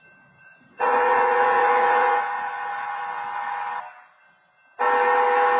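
A railroad-crossing wayside horn sounding a train-horn chord in two blasts. The first starts abruptly about a second in and lasts about three seconds, loudest for its first second and a half. The second starts about five seconds in.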